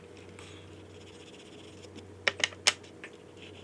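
A few light, sharp clicks from oil pastel sticks being handled, with a quick cluster of three or four about two and a half seconds in, over a faint steady hum.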